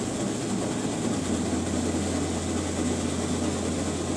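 Steady whirring rumble of a curved non-motorized treadmill's belt spinning under a sprinter, over a low mechanical hum that drops a little in pitch about one and a half seconds in.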